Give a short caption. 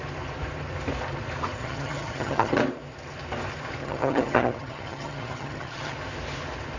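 Steady hiss of a gas burner under a saucepan of cooking vegetables, broken by a few sharp knocks.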